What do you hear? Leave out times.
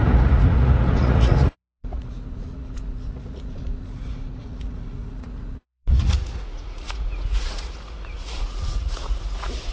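Car driving along a street, heard from inside.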